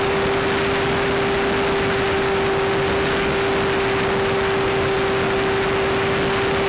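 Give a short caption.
Electric motor and propeller of an Apprentice S15e RC trainer plane, heard from its onboard camera as a steady whine under loud wind rush on the microphone.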